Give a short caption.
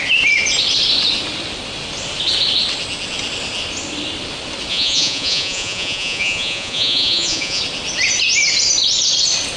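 Many birds chirping and trilling in a forest, short high calls overlapping.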